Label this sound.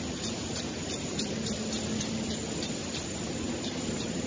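bird chick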